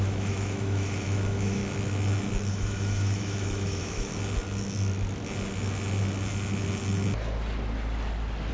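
Outboard motor running steadily while trolling, with the wake rushing and splashing behind the boat. About seven seconds in, the engine hum cuts out and wind buffets the microphone over splashing water.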